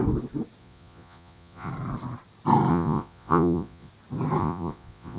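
Dog growling in a run of six short growls, each about half a second long, during a tug-of-war game over a rope toy; the loudest come about two and a half and three and a half seconds in.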